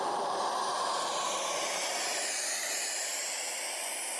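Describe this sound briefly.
Engine of an RC scale model CT-114 Tutor jet running with a steady high-pitched whine.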